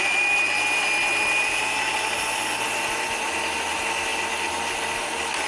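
Electric blender motor running steadily under load, grinding chutney, with a high-pitched whine over the noise. Near the end there is a click, and the motor then winds down.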